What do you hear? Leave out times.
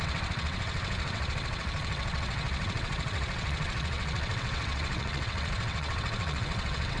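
Go-kart engine idling steadily on the starting grid, heard from the driver's seat.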